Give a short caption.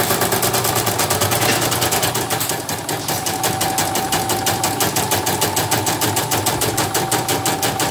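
CNY computerised embroidery machine stitching a test design after repair: a rapid, even needle clatter with a whine that comes and goes.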